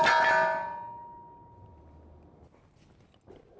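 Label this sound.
metal clang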